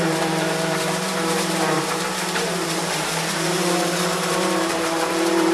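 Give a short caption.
Heavy diesel engines of construction machinery running steadily, the engine note shifting a little in pitch now and then, with a few brief sharp knocks.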